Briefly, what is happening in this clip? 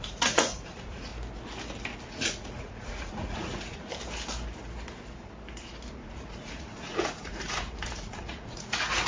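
Packing tape being peeled and torn off a cardboard box.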